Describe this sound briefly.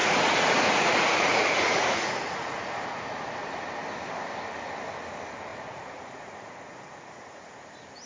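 E4 series 'Max' double-deck Shinkansen passing at speed.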